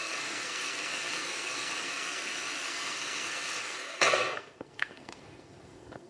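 Kenwood kMix mini chopper running steadily for about four and a half seconds, pulsed by pressing its lid, whizzing a liquid dressing. It stops with a louder clunk, followed by a few faint clicks.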